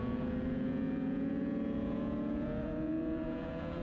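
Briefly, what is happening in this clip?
2007 Yamaha R6's inline-four engine running hard on a race track.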